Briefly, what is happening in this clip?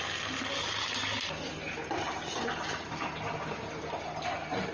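Chopped ivy gourd frying in oil inside a covered metal pan on a low gas flame, a steady soft sizzle as it cooks under the lid to soften.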